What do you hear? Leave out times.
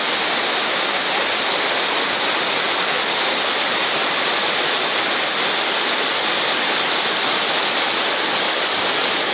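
Steady rushing of a mountain waterfall and stream cascading over rocks and boulders.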